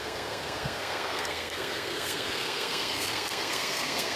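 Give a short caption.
Steady rushing hiss of flowing water.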